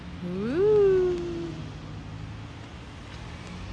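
A single drawn-out wordless "oooh" from a person's voice, about a second and a half long. It glides up in pitch, then holds and slowly falls, the kind of sound someone makes in admiration.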